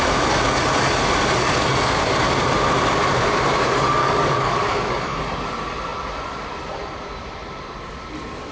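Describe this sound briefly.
E4 series double-decker Shinkansen running slowly through a station: wheels rumbling on the rails with a steady whine from the running gear.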